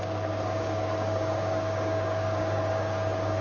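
Steady low electrical hum under a faint even hiss, with a thin steady whine above it: the background noise of the recording chain.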